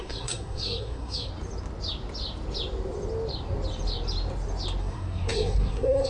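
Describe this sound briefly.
A pigeon cooing over and over, with small birds chirping, and now and then a sharp metallic click from a spanner on the carburettor nut.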